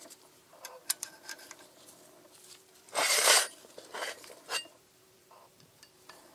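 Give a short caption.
Light metallic clicks and taps from hands handling the steel parts of an oil friction-test rig and a small cast-iron weight plate.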